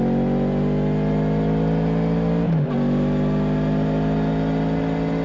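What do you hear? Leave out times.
Yamaha MT-10 crossplane inline-four pulling away and accelerating through the gears.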